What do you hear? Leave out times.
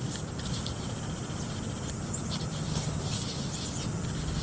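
Outdoor ambience: a steady high-pitched insect drone with a string of quick bird chirps.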